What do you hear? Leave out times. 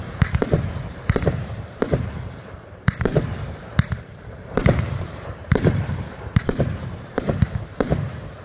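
A 36-shot Dominator Pro vertical mixed-effects firework cake firing shot after shot.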